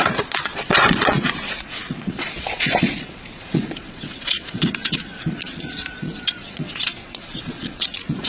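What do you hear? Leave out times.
Rough stones clicking, crunching and scraping together as they are shifted about in a hand, in faint irregular strokes.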